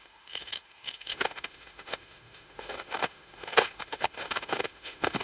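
Irregular crackling and scraping of a hand-held blade cutting the fiberglass-covered edge of an insulation-foam box, in short strokes.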